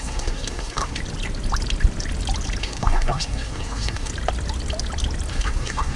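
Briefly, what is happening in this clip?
Steady trickling of running water, with many small drips and splashes.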